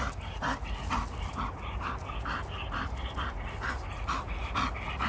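English bull terrier panting quickly and rhythmically, about four breaths a second, over a low steady rumble.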